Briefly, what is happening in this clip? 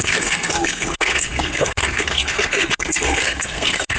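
A person eating rice and chicken curry by hand: wet squishing of fingers mixing rice on the plate, with chewing and lip smacking. Many small wet clicks follow one another throughout.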